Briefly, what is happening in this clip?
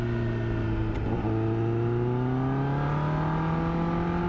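Sport motorcycle engine pulling up through the revs.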